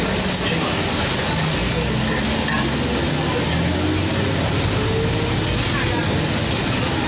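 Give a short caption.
Interior of a 2004 New Flyer D40LF diesel city bus underway.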